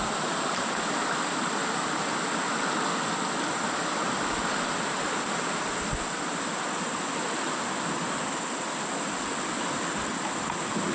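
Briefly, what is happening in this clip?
A steady, high-pitched insect chorus in rainforest, over a constant background hiss, with a few faint clicks.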